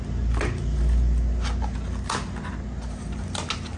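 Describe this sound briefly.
Thin clear plastic chocolate mold crackling and clicking as it is pressed and flexed to release the set chocolate shells. A scatter of sharp clicks.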